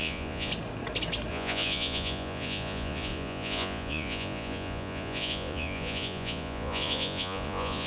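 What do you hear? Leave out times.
Eastern bluebird parents calling to their fledglings.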